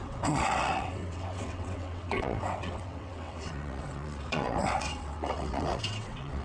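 Scattered sharp metallic clinks and knocks of a hand tool against the car's exhaust hangers and pipe, about half a dozen in all, with a steady low hum underneath.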